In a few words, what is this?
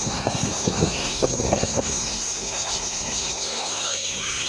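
RC car engine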